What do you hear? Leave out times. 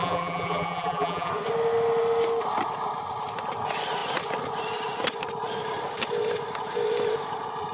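Electric motor whine of a radio-controlled dump truck as its tipper bed is raised by its screw ram.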